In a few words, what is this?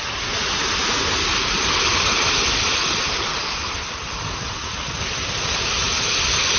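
sea waves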